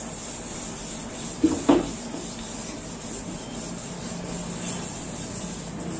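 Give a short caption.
An eraser rubbing back and forth over pencil writing on paper.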